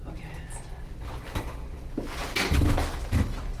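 Roller skates on a hard restroom floor, with two heavy thumps about two and a half and three and a half seconds in as the skater comes to the sink. A steady low hum runs underneath.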